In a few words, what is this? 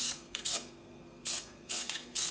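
spray can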